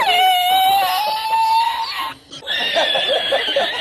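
A man laughing hard in long, high-pitched squealing peals, with a short break for breath about halfway through before the laughter starts again.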